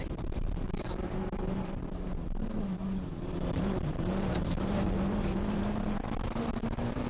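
Peugeot 106 FN2 rally car engine running hard under load, heard from inside the cabin. Its pitch drops and climbs again a few times as the car is driven through the stage.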